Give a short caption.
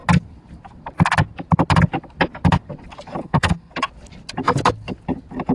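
Irregular wooden knocks and clatter as Sapele slats and rails are fitted onto domino tenons and tapped home with a hammer, with metallic clinks from the sash clamps being handled.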